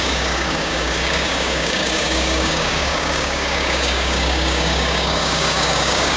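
Mahindra Thar's engine running steadily at low revs, idling as the SUV sets off.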